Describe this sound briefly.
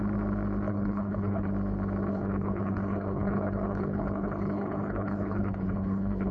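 Engine of a moving road vehicle running at a steady cruise, a constant hum over road and wind noise.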